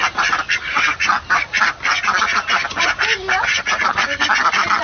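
A flock of domestic ducks quacking, many quick calls overlapping one another.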